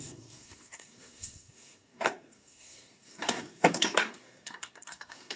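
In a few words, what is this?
ratchet wrench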